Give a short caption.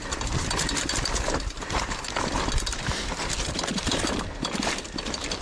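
Mountain bike being pushed by hand over loose rocks and gravel: crunching of tyres and footsteps on stones, with irregular knocks and rattles from the bike.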